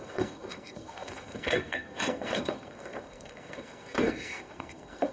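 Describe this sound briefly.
Irregular light knocks, clicks and rattles of a radiator and the plastic and rubber parts around it being handled and worked down into its mounts in the engine bay.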